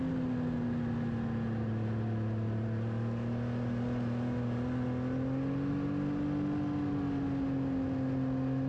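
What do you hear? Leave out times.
Snowmobile engine running steadily at trail speed.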